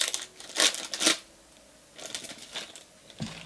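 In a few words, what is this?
card pack wrapper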